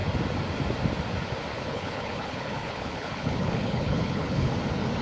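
Steady rushing of a fast-flowing stream, with gusts of wind rumbling on the microphone.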